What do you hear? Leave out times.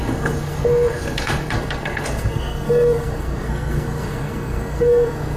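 Bedside patient monitor beeping.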